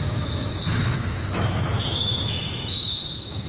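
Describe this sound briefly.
Basketball bouncing on a gym court during a game, with high-pitched squeaks throughout.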